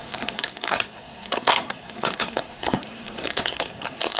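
Adhesive shipping tape being peeled off the glass front door of a Bambu Lab P1S 3D printer: irregular clusters of sharp crackles and ticks.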